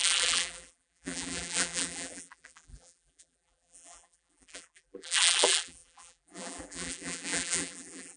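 Hot oil sizzling in a large commercial deep fryer as snacks fry, coming in four bursts of a second or so with short quiet gaps between them.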